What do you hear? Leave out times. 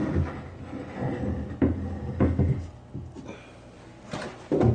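Scattered knocks and scrapes as the metal frame of an elliptical trainer is handled and tipped up on end on a wooden floor.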